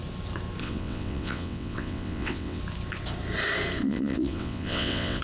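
A pet licking a person's hand, a steady run of short wet smacking clicks about two or three a second. About three and a half seconds in, a brief, louder vocal murmur.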